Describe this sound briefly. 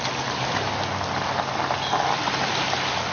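Portable gas camp stove burner hissing steadily under a pot of boiling ramen, with a few faint clicks of chopsticks stirring the noodles.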